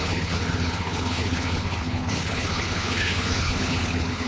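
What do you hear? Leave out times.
Steady low machine hum with a crackling hiss over it from arc welding on steel.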